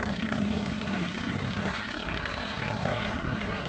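SUV engine running hard under load as it climbs a steep sand dune, its drone held at one steady pitch before easing off about three seconds in.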